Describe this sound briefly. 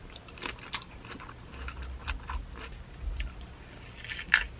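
A person biting and chewing a soft persimmon, with scattered wet mouth clicks and smacks.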